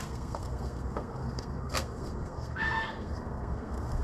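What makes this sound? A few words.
poultry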